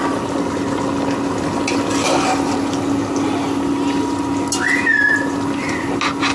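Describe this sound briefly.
A metal ladle stirring and turning chunks of meat and spices in a cooking pot, with a few scattered clicks and scrapes against the pot over a steady hum.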